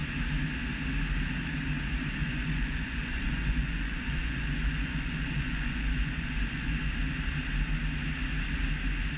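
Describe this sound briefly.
Evektor EV-97 Eurostar light aircraft in flight: a steady rush of airflow with a constant low hum, heard from a camera mounted on the airframe outside the cockpit.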